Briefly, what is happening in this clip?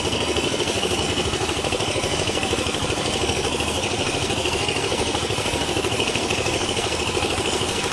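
Concrete mixer machine's engine running loudly and steadily, with a fast, even chugging pulse.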